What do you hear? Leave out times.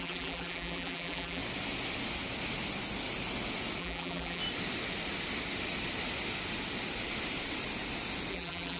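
Water rushing out of a dam's open spillway gates and crashing into the river channel below, a steady, loud, unbroken rush.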